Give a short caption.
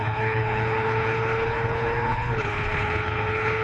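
Racing sport bike engine held at high revs, picked up by a camera mounted on the bike. The pitch climbs slowly through long pulls.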